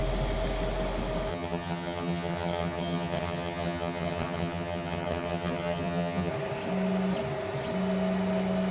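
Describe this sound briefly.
FDM 3D printer running a print: a steady hum and whine from its cooling fan and stepper motors.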